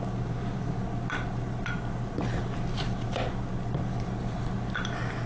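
Light scattered taps and clicks of a wooden serving spoon against a plastic mixing bowl and small glass bowls as salad is dished out, about seven short knocks spread through, over a faint steady hum.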